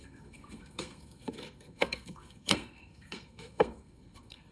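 Honda K-series rocker arm parts being handled on a workbench: a handful of scattered light metal clicks and knocks, the sharpest about four seconds in.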